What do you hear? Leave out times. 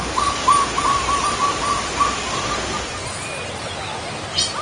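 Several birds calling and chirping over a steady background hiss.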